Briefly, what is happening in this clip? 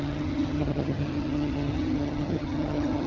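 Mini motorcycle's small engine running at a steady pitch as it cruises.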